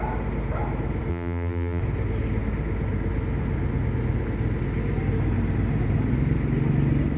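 Steady low hum of an idling engine.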